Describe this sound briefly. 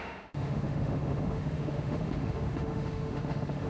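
Class 55 Deltic locomotive D9009 running on its two Napier Deltic diesel engines as it moves slowly along the platform.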